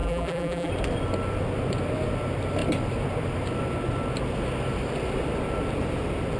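Steady wind rumble and noise on a helmet-mounted GoPro high on an abseil rope, with scattered small clicks and one sharper click about two and a half seconds in.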